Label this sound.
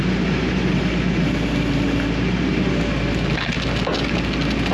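tow truck winch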